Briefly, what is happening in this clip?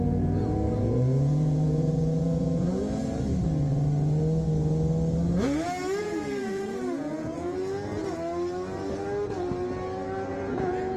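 Suzuki GSX-R1000's inline-four engine being revved hard at a drag strip start line, its pitch repeatedly rising and dropping.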